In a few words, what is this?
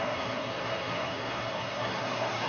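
baseball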